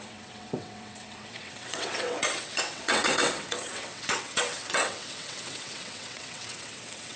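A metal spoon stirring potato risotto in a stainless-steel saucepan, with a run of sharp scraping clicks against the pan from about two to five seconds in, over a soft steady sizzle from the pan.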